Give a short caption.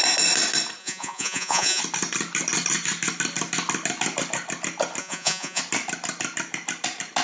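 Metal fork beating eggs in a glass bowl.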